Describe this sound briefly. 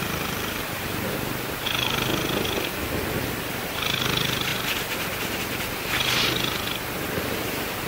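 Domestic cat purring faintly and steadily.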